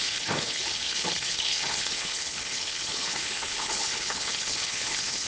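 Bell pepper strips and red pepper flakes frying in hot sesame oil in a nonstick skillet: a steady sizzle, with a few light knocks.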